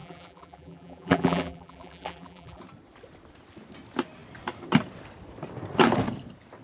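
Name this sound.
water splash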